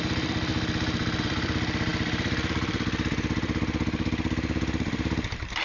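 CCM Spitfire's single-cylinder four-stroke engine, Husqvarna 630-derived, idling steadily to warm the oil before an oil change. It is switched off about five seconds in and stops abruptly.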